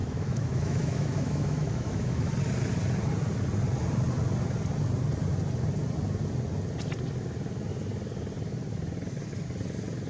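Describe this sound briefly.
Steady low rumble of motor traffic.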